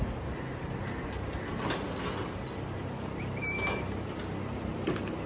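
Steel cattle crush clanking and rattling as its headgate is released and a cow walks out, several sharp metal clanks with the loudest near the end, over a steady low rumble.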